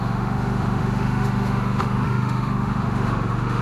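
Zero-turn riding mower's engine running steadily as the mower pulls up onto a flatbed trailer.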